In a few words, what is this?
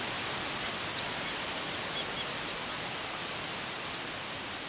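waterfall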